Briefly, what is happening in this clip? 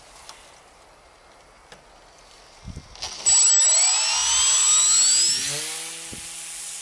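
Footsteps rustling through long grass.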